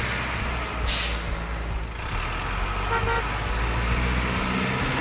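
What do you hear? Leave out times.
Big truck engine running with a steady low rumble.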